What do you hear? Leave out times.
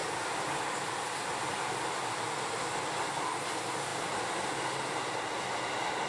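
KRL electric commuter train passing close at speed: a steady loud rush of steel wheels on rail, with faint steady high tones running through it.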